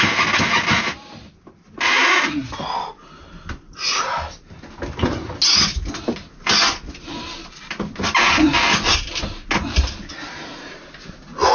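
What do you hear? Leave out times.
Irregular knocks, clunks and scraping as heavy lead ballast pieces are worked loose and lifted out of a cramped wooden locker.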